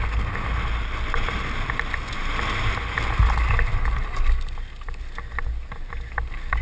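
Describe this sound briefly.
Downhill mountain bike clattering over a rocky dirt trail at speed: frame and parts rattle, with many sharp irregular knocks from rocks, over tyre noise on dirt and wind rumbling on the camera microphone.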